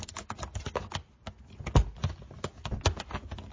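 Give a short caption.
Phone charger plug tapping and scraping against a phone's casing as it is fumbled at the charging port.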